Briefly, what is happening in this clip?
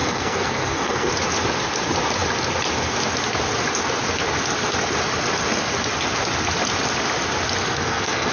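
Steady rain: a continuous hiss with many separate drops pattering throughout.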